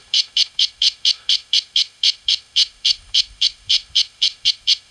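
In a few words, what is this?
cicada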